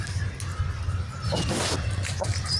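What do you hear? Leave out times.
A small bird chirping.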